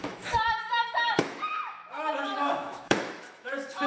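Two balloons popping with sharp bangs about a second and a half apart, amid high squeals and shouting.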